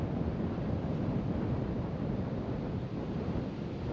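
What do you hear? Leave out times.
A hammer nailing wooden siding boards.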